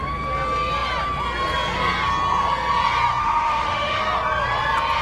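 Crowd of fans and photographers shouting and cheering, many voices calling over one another, with one high voice held for several seconds.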